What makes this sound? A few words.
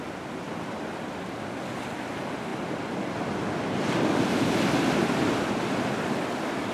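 ocean surf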